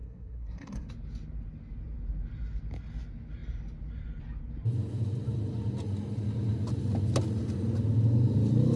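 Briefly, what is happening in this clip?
Car engines driving past, getting louder.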